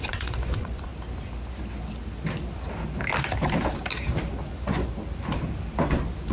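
A few faint, scattered light clicks and taps of paintbrushes being handled against a plastic palette tray.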